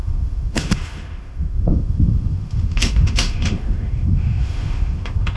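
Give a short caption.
Sharp gunshot cracks on a rifle range.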